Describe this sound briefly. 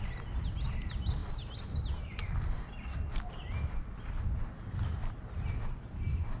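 Footsteps on a grassy path, low thuds at a walking pace, under a steady high-pitched insect drone.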